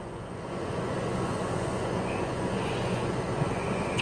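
Steady background noise with a low rumble and hiss, getting slightly louder about a second in.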